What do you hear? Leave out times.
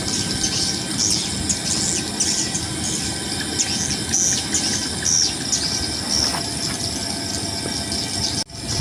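A flock of swiftlets chirping around their nesting house: a dense, continuous twittering of many high, short chirps.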